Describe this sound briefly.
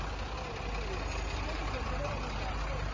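Diesel engine of a Vögele asphalt paver running steadily at close range.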